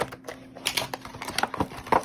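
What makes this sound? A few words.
plastic packaging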